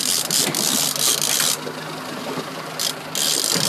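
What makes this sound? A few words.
fishing reel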